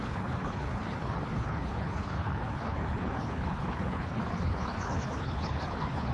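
Steady low outdoor rumble of distant road traffic, with a short run of high chirps about four seconds in.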